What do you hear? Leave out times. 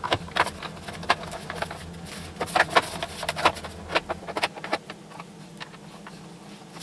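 Scattered light clicks and taps of the plastic side housing of a Festool Kapex miter saw's head being handled and pressed into place during reassembly.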